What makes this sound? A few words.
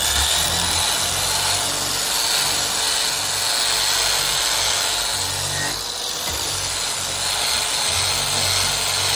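surface conditioning tool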